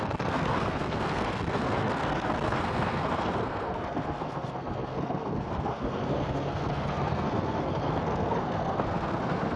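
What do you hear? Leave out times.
Heavy wind rush on the onboard microphone of an open-wheel single-seater racing car at speed, with its engine running underneath.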